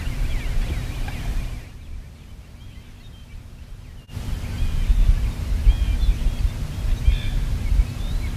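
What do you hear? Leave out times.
Birds calling and chirping in a dawn chorus over a low rumble of wind on the microphone.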